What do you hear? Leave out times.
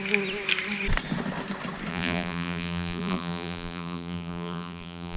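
Steady high-pitched insect drone that wavers slightly and shifts in pitch a few times, with scattered light clicks and knocks.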